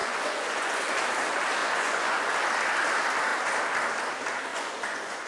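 A crowd of guests applauding, loud and sustained, tapering off near the end.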